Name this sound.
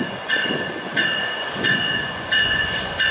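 train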